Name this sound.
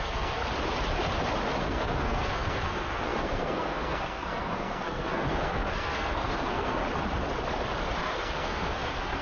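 waves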